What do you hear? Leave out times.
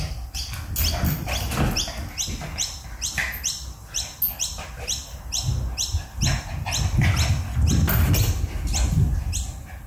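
A Maltese and a poodle play-fighting on a hardwood floor: their claws click and skitter in quick runs of sharp ticks as they scramble and chase.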